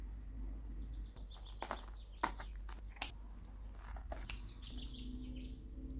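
Kitchen scissors snipping through a baked pizza's crust: a handful of short, crisp cuts and crackles, the sharpest about three seconds in. Faint bird chirps in the background.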